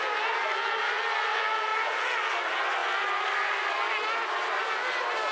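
A pack of 600-class autocross race buggies running together, several engines at high revs overlapping, their pitches rising and falling as the drivers work the throttle.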